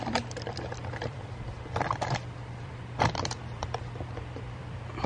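Handling noise: rustles and scattered clicks from a phone being moved close to the microphone as the person shifts on the couch, with two louder scuffs about one and a half and two and a half seconds in, over a steady low hum.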